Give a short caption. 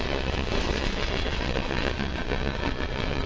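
Freight cars of a long mixed freight train rolling past close by at a steady speed. The steel wheels on the rails make a continuous, even rolling noise.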